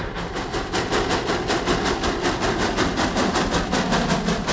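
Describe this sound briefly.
Virginia & Truckee No. 29, a 2-8-0 steam locomotive, working hard upgrade with a freight train, its exhaust chuffing in a fast, even beat.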